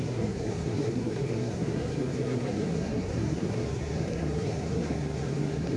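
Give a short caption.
Heavy truck's engine running steadily at cruising speed with tyre and road noise, heard from inside the cab; the engine's hum holds an even pitch with only slight drift.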